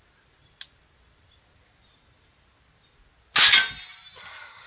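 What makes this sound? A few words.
air rifle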